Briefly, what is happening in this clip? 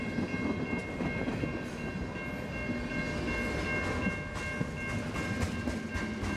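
Freight cars of a long train rolling past close by, a steady rumble of wheels on rail with some clacking over the joints. A steady high whine of several tones sits over the rumble.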